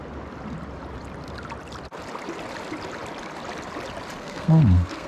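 River water flowing and rushing steadily. Near the end comes a short vocal sound from a person, falling in pitch.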